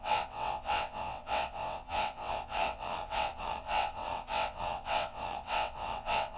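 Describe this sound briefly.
A woman's rapid, rhythmic Kundalini-style breathing through the open mouth.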